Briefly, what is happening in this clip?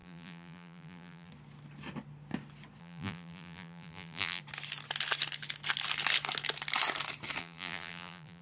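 Foil wrapper of a Donruss baseball card pack being torn open and crinkled.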